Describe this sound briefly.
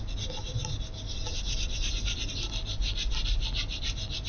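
Staedtler Mars Lumograph graphite pencil shading on paper.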